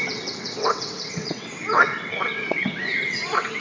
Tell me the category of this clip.
Soundscapes > Nature